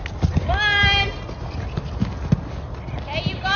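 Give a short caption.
Horse cantering on sand arena footing.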